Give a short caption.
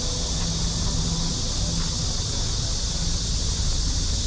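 Steady, high-pitched drone of a cicada chorus, unbroken throughout, over a low street rumble.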